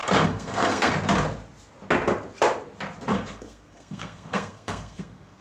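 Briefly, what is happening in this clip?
Hard plastic panels of a Tabitha five-tier plastic wardrobe knocking and clattering against each other and the base as they are handled and set down.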